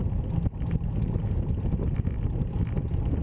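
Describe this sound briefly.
Fournier light aircraft's single piston engine and propeller running steadily at low taxiing power, heard from inside the open cockpit.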